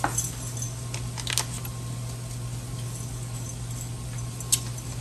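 A steady low hum with a few light, separate clicks and taps as the container of brown gravy mix is handled over the pan.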